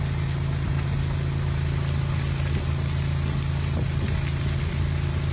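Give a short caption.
Fire truck engine running steadily, a low even hum under a steady rushing noise.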